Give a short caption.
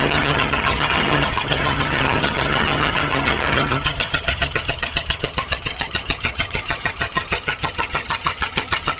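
Fair-Mor 10-20 tractor's engine running steadily at idle with an even firing beat.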